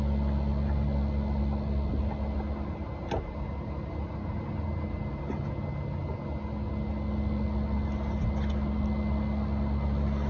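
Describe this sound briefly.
A steady low machine hum, with a few faint knocks and rustles.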